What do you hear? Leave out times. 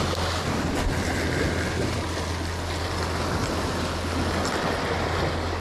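Sea surf washing steadily against shoreline rocks.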